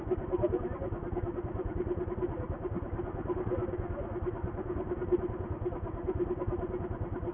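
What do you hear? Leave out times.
Royal Enfield Thunderbird's single-cylinder engine idling steadily while the bike stands still.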